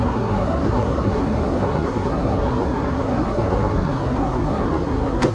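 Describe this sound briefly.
Steady drone of the AC-130J's four turboprop engines heard inside the cargo hold, with a few sharp knocks.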